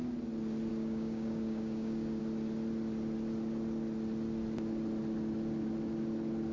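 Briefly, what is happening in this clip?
Sea-Doo GTX 170 personal watercraft cruising steadily, its three-cylinder Rotax engine and jet drive running over the rush of water along the hull.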